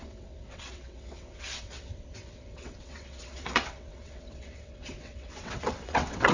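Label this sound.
kitchenware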